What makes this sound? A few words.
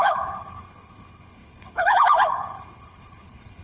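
loon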